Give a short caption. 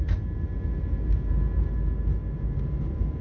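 Airbus A320's twin jet engines heard from inside the cabin during the takeoff roll.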